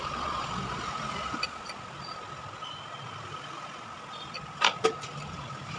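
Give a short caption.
Occasional sharp clicks and taps from a phone circuit board and tools being handled on a workbench, over a steady low background hum with a faint high whine.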